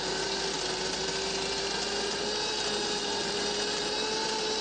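Electric mixer grinder running steadily as it grinds a thick chhena, sugar and cardamom mixture in its steel jar. The motor whine rises slightly in pitch over a grinding hiss.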